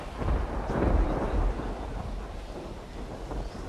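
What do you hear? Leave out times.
Wind buffeting the camera microphone.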